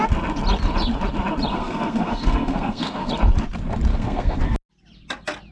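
Outdoor farmyard ambience: repeated short, high, falling chirps over a steady low rumble of wind on the microphone. About four and a half seconds in, it cuts to near quiet, with a few light clicks from a plastic hand-pull vegetable chopper being handled.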